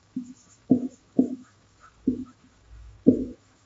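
Marker pen writing on a whiteboard: about five short, faint strokes spread over a few seconds, with near silence between them.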